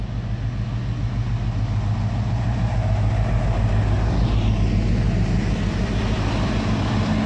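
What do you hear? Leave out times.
A Class 60 diesel-electric freight locomotive approaches and passes.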